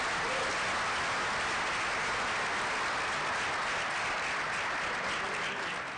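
An audience applauding steadily, fading out near the end.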